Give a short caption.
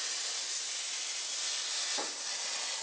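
Plasma cutter cutting through car body metal: a loud, steady hiss that breaks off briefly several times as the cut stops and restarts.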